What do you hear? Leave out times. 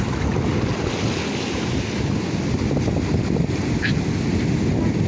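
Surf breaking and washing over a rocky reef flat, a steady rushing with wind buffeting the microphone.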